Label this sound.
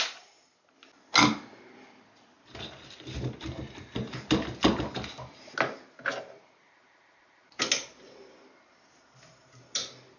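power tool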